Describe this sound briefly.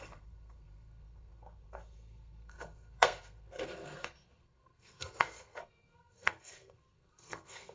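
A kitchen knife cutting garlic and onion on a plastic cutting board.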